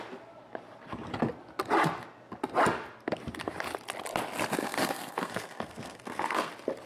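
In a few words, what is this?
plastic wrap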